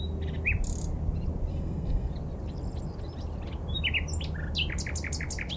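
Common nightingale singing: a few short, scattered whistled notes, then in the second half a fast run of repeated notes, about six a second. A steady low rumble lies underneath.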